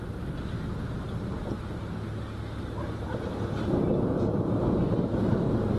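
Thunder rumbling, low and drawn out, swelling louder about three and a half seconds in.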